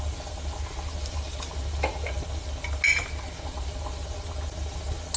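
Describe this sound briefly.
Chopped onions simmering in a little water in a cast-iron pan: a faint, steady bubbling and sizzle. A few sharp clicks cut through it.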